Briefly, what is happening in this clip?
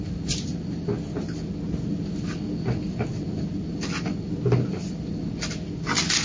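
Scattered light taps and clicks of things being handled in a kitchen.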